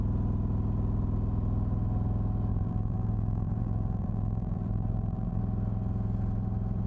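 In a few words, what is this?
vehicle engine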